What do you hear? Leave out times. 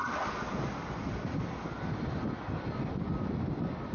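Irish Rail 22000 Class InterCity Railcar, a diesel multiple unit, passing through the station at speed without stopping.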